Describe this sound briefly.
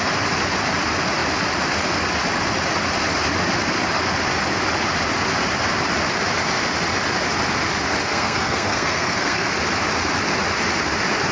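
Steady rush of flowing water from a rocky mountain stream.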